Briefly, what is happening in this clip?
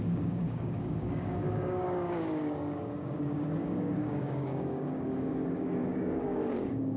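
Race car engine of a Cobra-style roadster running as the car pulls away.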